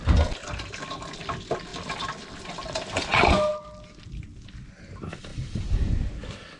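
Stinging-nettle greens boiling in a pot of water, with a bubbling, watery sound. About three and a half seconds in, a single sharp metal clank rings briefly, a steel plate knocking against the pot.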